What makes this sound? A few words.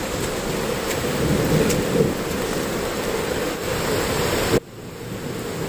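waterfall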